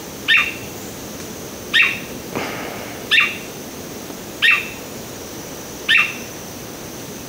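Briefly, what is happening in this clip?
Swallow-tailed manakin calling.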